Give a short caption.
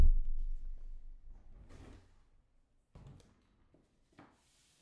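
Cardboard trading-card boxes being handled and shifted on the table.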